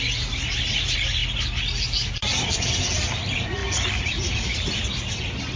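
Many small birds chirping quickly and continuously in a busy background chorus over a steady low rumble, with a brief break about two and a half seconds in.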